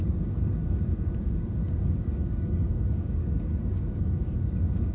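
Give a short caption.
Airbus A320 cabin noise over the wing during landing.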